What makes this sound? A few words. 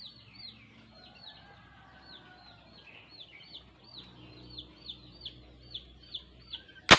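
gas gun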